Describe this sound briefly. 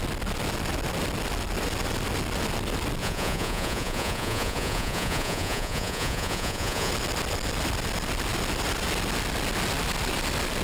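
Car driving at road speed: a loud, steady rush of wind buffeting the microphone over tyre and engine noise.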